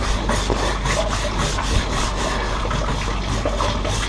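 Scrubbing pad rubbed back and forth over a painted metal panel wet with caustic paint stripper, in quick, even strokes. The scrubbing agitates the stripper to lift the softened paint.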